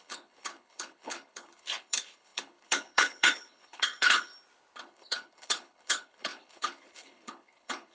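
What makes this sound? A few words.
hammer on anvil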